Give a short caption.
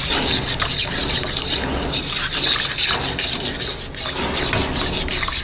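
Silicone balloon whisk stirring thin béchamel-style white sauce in a nonstick frying pan.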